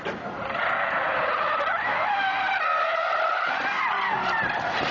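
Car tyres squealing in a long, wavering screech as a sedan drifts sideways, starting about a second in.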